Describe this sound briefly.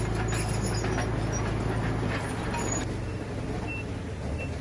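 Diesel engines of a crawler bulldozer and a dump truck running under load.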